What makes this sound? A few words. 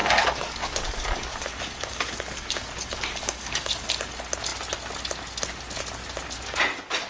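rain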